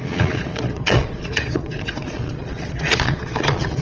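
Cardboard packaging being handled: scattered light taps, scrapes and rustles as a paperboard insert is lifted out and a small cardboard accessory box is slid open. The sharpest click comes about a second in.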